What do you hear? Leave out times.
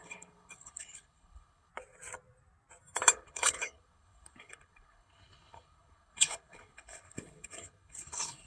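Handling noise: scattered small clicks, taps and rustles.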